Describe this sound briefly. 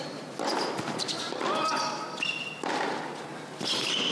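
Tennis rally on an indoor hard court.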